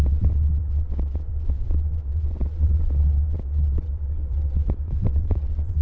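Underground airport people-mover train running through its tunnel, heard from inside the car: a loud, steady low rumble with irregular knocks and clacks several times a second.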